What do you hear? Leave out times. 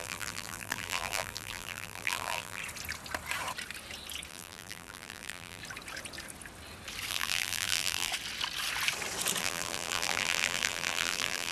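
Tamarind juice being poured in a thin stream into a large pan of hot curry, trickling and splashing into the liquid.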